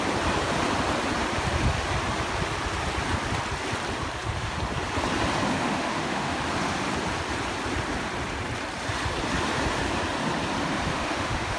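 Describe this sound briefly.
Sea surf washing over and around a line of rocks and concrete blocks: a steady rushing that slowly swells and eases, with some wind on the microphone.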